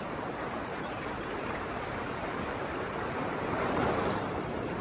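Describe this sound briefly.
Ocean surf breaking on a rocky, sandy shore.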